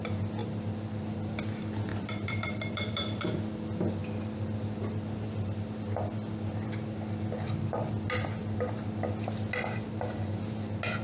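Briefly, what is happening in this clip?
Utensils clinking and knocking against a ceramic mixing bowl as thick batter is poured and scraped out of it.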